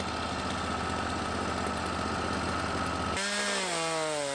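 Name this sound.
chainsaw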